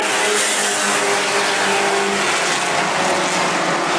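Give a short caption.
Mini truck class race pickups running hard around the oval. Their engines make a steady, loud drone, with the pitch shifting as they rev and lift through the turns.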